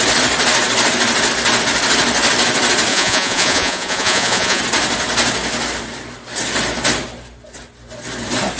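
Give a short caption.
Rabbits scrabbling on a wire-mesh cage floor, rattling the cage in short bursts.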